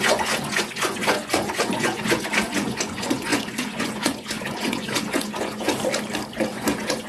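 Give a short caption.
Water pouring in a stream from a plastic jerrycan into a metal basin as it fills.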